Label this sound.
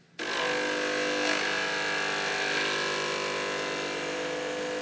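espresso machine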